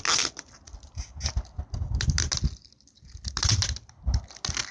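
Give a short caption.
Hands handling a taped foam-board model wing, with irregular bursts of rustling, scraping and tape crinkling and a few dull bumps as the wing is pressed and folded at its taped joint.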